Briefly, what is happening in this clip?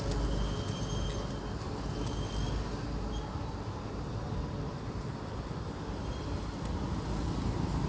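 Street traffic.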